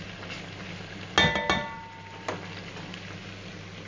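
Chicken pieces frying in rendered fat in a cast-iron pot with a steady sizzle. About one and a half seconds in, the spatula clinks sharply against hard metal and rings briefly, followed by a lighter knock.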